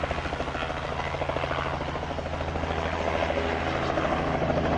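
Helicopter taking off: rapid, even rotor beat over a steady low engine drone, slowly growing louder.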